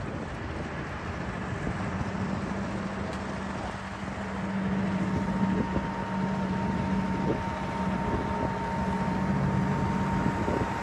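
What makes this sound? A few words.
aircraft engine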